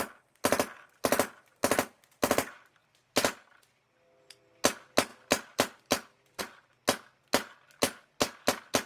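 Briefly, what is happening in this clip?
BT TM15 paintball marker firing: a run of separate semi-auto shots, a short pause.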